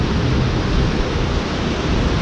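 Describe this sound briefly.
Steady rushing of water pouring through canal lock gates into the lock chamber, with an unsteady low rumble underneath.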